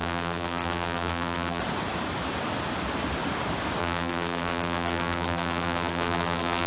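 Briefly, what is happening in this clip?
River rushing over boulders in white-water rapids.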